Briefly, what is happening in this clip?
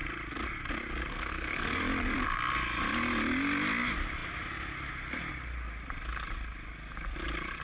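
Dirt bike engine heard on board, running and revving up and down in several surges as the bike rides through snow.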